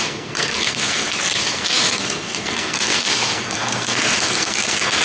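Thin plastic wrapping crinkling and rustling as a clear phone case is slid out of it, in irregular crackly bursts. The loudest come at the very start and about two seconds in.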